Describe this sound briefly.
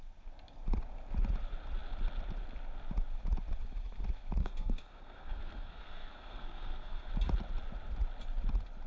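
Mountain bike rolling fast down a dirt singletrack: wind rumbling on the microphone, a steady hiss of tyres on dirt, and frequent sharp knocks and rattles as the bike hits bumps in the trail.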